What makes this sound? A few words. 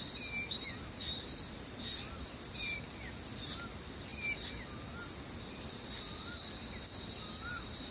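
insects and birds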